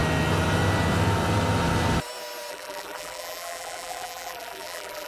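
Polaris snowmobile engine running as the sled travels over the ice, heard from the rider's seat. About two seconds in, the sound drops suddenly to a quieter, steady higher whine with the low rumble gone.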